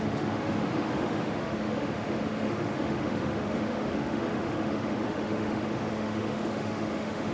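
Steady machine hum with fan-like rushing noise and a constant low tone.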